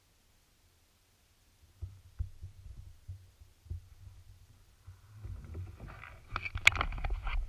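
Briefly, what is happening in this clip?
Handling noise close to the microphone on the kayak.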